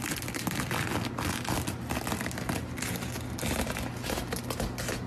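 Dense crackling and crinkling as hands work a wet blue-and-white coating on a white sneaker sole. It cuts off abruptly near the end.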